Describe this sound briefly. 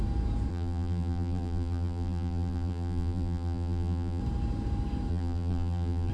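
Cabin noise inside a Boeing 737 MAX 8 descending to land: a steady, loud rush of engine and airflow noise.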